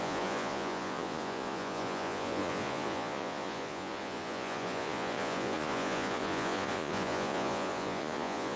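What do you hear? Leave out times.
Ocean surf.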